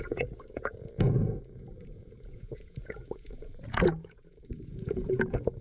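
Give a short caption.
Muffled underwater water noise heard through a camera's waterproof housing, mostly low in pitch. Irregular knocks and clicks run through it.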